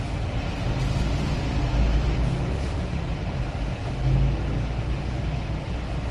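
Steady low rumble of a car engine, heard from inside the car, swelling slightly about two and a half and again about four and a half seconds in.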